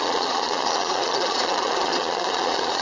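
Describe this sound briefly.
Northwest Model 6 cable shovel's diesel engine running steadily under load as the machine digs and swings.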